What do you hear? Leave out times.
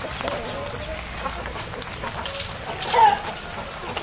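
Domestic chickens clucking.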